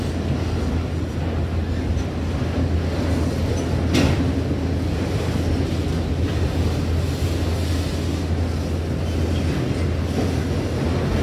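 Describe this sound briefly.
Freight train of autorack cars rolling steadily past over the rails at a road crossing.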